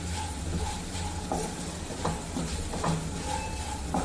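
A spatula stirring diced potatoes in a kadai of hot oil, with a faint sizzle and a few short scrapes against the pan about once a second as the potatoes are sautéed to crisp them.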